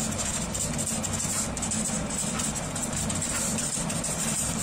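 Pen writing on paper, a run of short strokes as words are written out.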